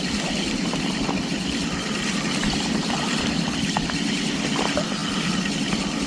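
Steady rush of flowing river water, with a few faint clicks from a Shimano Sephia spinning reel being cranked to retrieve the lure.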